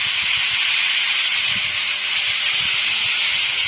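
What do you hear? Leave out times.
A dense, steady, high-pitched animal chorus: a shrill, hiss-like wall of sound with no single call standing out. Faint low rumbles come and go underneath.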